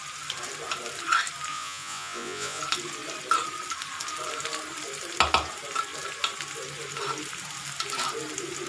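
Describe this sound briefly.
Chopped onion and green chillies frying in hot oil in a steel kadhai, cooking until the onion browns. A steady sizzle runs throughout, with scattered sharp pops and clicks.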